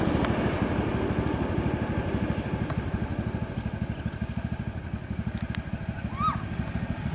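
Three-wheeler auto-rickshaw's small engine idling with a fast, even putter. A little past five and a half seconds in there are two sharp clicks, then a short high whistle-like cry rising and falling.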